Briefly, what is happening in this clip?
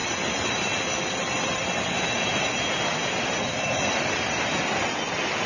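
Aircraft turbine engines running close by.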